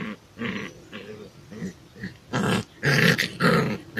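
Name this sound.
puppy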